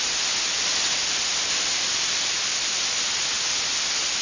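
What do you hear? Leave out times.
Steady static hiss, strongest in the upper treble and unchanging throughout, from the empty audio channel of an analog FPV video receiver recording; no drone motor sound comes through.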